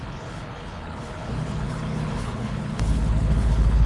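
Low vehicle rumble heard from inside a car. It jumps louder suddenly twice, about halfway through and again near the end.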